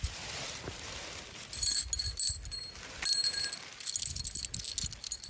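Metal objects knocking and clinking together, each of the louder strikes ringing on briefly; the loudest come about one and a half, two and three seconds in, followed by lighter clicks and rustling handling.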